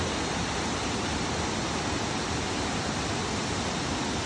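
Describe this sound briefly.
Steady rush of river water pouring over and below a dam.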